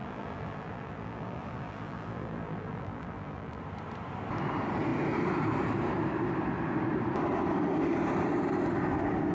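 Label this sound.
vehicle noise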